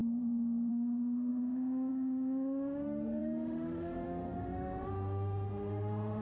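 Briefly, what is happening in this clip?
Suzuki race motorcycle's engine heard from onboard.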